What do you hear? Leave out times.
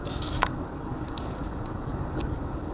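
Car driving through a dust storm, heard from inside: steady road and wind noise.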